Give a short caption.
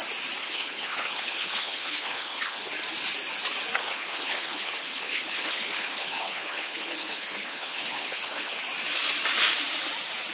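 Forest ambience.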